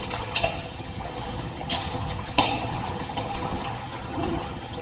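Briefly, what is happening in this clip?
ALISKID plastic hand-crank meat grinder mincing raw meat: irregular clicks and soft squishing as the meat is pushed down the hopper and forced through the cutting plate.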